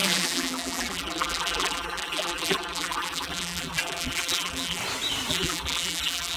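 Water pouring from a hose onto cut vegetables in a plastic colander sitting in a pot of water, splashing and trickling steadily as hands stir the vegetables to rinse them.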